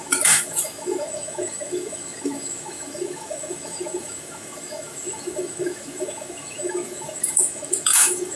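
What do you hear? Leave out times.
Scissors snipping open plastic seasoning sachets.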